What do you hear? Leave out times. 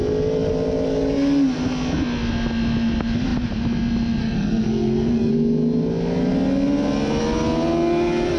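Honda sportbike engine heard from on board over steady wind noise.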